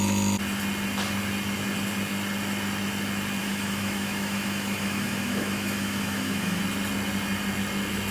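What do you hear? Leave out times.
Three aquarium air pumps, electromagnetic diaphragm types, each running steadily on its high setting in turn.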